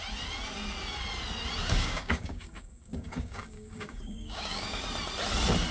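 Power drill running in two bursts, its pitch swinging up and down, with a sharp click and short stop-start pulses in between.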